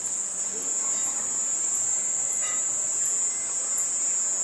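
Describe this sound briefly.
Cicadas singing in one steady, high-pitched drone.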